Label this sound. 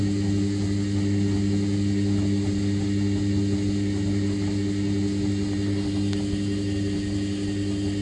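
washing machine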